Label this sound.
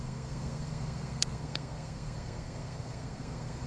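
ship engine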